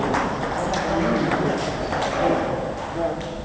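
Table tennis balls clicking off bats and tables in quick, irregular knocks from several rallies at once.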